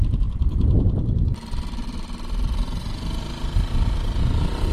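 Small four-stroke outboard motor on an inflatable dinghy, running steadily. About one and a half seconds in, the sound changes abruptly to a steady running note with a higher whine over it.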